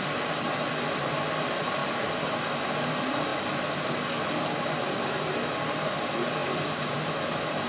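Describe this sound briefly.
Glass electric kettle heating water, a steady rushing hiss.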